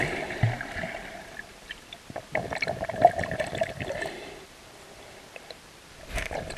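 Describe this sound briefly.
Muffled underwater sound of a snorkeler breathing hard through a snorkel, in several irregular bouts with gurgling water.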